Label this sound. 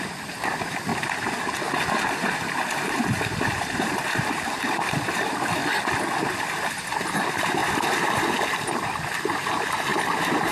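water splashing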